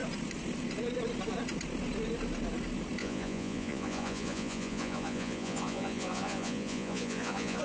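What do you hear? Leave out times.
Steady mechanical rumble of running machinery, with light metallic clicks and taps of steel tools working on a truck clutch pressure plate held in a screw spring compressor.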